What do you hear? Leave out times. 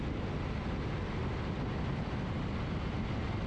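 Heavy wind noise on the microphone of a moving BMW R1200GS Adventure motorcycle, steady throughout, with the bike's boxer-twin engine running underneath.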